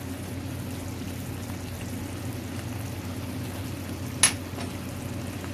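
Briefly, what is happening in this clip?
Tomato masala gravy simmering in a non-stick pan while a steel spoon stirs it, over a steady low hum.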